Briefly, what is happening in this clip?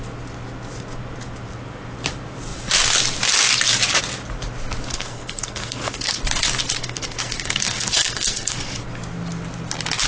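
Plastic trading-card pack wrappers being torn open and crinkled.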